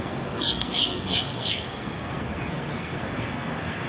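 A bird calling four quick loud notes in a row about half a second in, with smaller, fainter chirps from birds here and there, over a steady hiss of wind.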